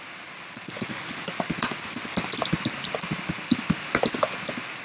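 Typing on a computer keyboard: a quick, uneven run of key clicks that starts about a second in, as a command is entered at a terminal.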